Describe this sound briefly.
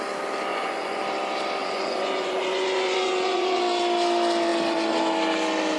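Saito FG-84 R3 three-cylinder four-stroke radial engine, fitted with a Keleo scale muffler, running at flight power in a giant-scale RC FW190 making a flying pass.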